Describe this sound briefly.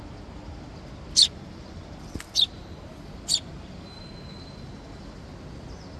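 A sparrow fledgling chirping.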